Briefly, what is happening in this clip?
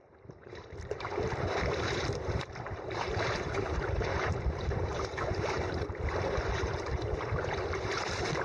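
Sea kayak paddled through a choppy following sea: water splashing and slapping against the hull and paddle, with some wind on the microphone.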